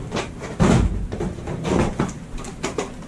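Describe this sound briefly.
Hurried handling of a Ski-Doo snowmobile's plastic hood and body panels: a fast, irregular run of clicks, snaps and knocks from clips and fasteners coming loose, with heavier thuds as parts are lifted off and set down.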